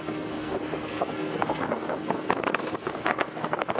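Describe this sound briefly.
Motorboat running fast over choppy water, its engine giving a steady drone under heavy wind rush and buffeting on the microphone.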